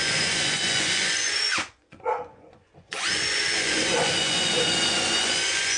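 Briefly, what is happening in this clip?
Electric drill boring dowel holes into wooden table rails through a doweling jig.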